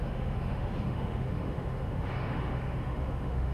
Dunkerque Port Socarenam - DK Port Socarenam
Repair dock at Dunkerque harbour on Christmas eve 2008. Zoom H2.
16 April 2009, 00:48